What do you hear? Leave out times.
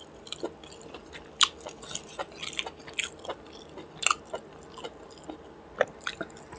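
Close-miked eating by hand: wet chewing, lip smacks and soft crunches of rice mixed with chicken liver and gizzard curry, with fingers squishing rice and curry together on a steel plate.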